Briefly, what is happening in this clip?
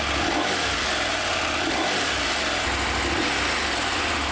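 KTM Adventure parallel-twin motorcycle engine running.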